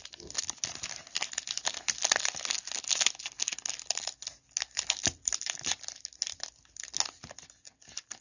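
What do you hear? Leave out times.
Foil wrapper of a 2020 Panini Donruss football card pack being torn open and crinkled by hand: an irregular crackle of tearing and rustling foil.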